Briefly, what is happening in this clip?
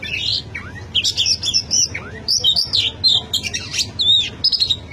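Oriental magpie-robin (kacer) singing without pause: a fast, unbroken run of varied high phrases with only the briefest gaps.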